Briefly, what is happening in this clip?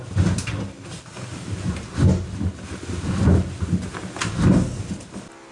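Bedding being stuffed by hand into a front-loading washing machine's drum.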